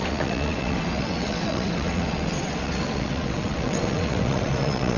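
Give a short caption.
Genting SkyWay cable car cabin rolling slowly through its station, heard from inside the cabin: a steady low mechanical rumble of the gondola and the station's conveying machinery.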